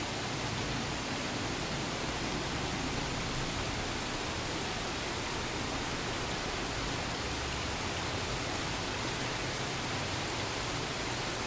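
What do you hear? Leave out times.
Heavy rain falling steadily in a storm, an even hiss that does not change.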